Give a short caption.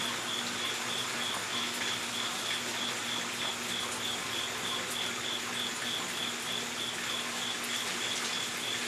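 An insect chirping steadily in a high, rapidly and evenly pulsed tone, over a constant background hiss and a faint low hum.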